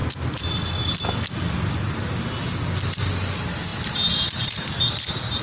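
3x3 Rubik's cube being turned quickly in the hands during a speed solve, its plastic layers clicking in quick irregular clacks over a steady low hum.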